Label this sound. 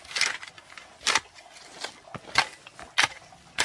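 hoe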